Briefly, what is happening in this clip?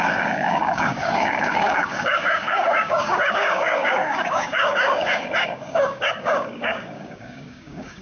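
A group of dogs barking, yelping and growling over one another as they scuffle, with many sharp barks in quick succession.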